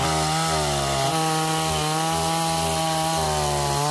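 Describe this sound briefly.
Oyama petrol chainsaw running at full throttle, cutting through a felled palm trunk.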